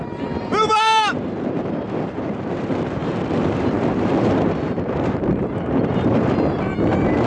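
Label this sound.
shouting voice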